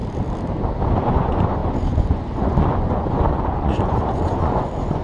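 Strong wind buffeting a GoPro's microphone: a loud, continuous low rumble.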